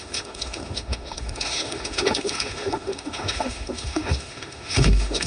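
Small knocks and clicks of a fisherman handling line and gear in a wooden boat on the water, with one much louder thump about four and a half seconds in.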